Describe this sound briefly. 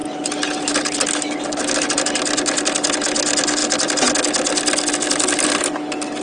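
Cordless power drill running on and off in bursts, with a fast mechanical rattle, over a steady hum.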